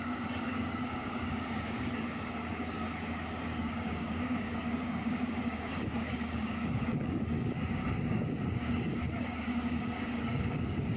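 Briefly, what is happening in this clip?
Hyundai Robex 215 crawler excavator's diesel engine running steadily under load as it digs and lifts mud, with a constant low hum.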